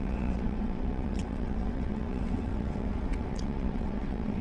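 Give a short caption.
Steady low hum inside a parked car's cabin, with quiet chewing and a few small clicks as a man eats a fried chicken sandwich.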